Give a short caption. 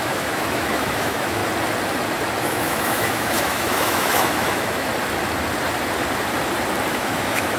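Steady rush of water flowing in a small, shallow river.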